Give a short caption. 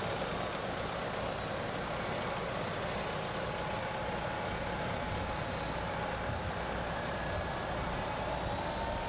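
1977 Gleaner M2 combine running steadily.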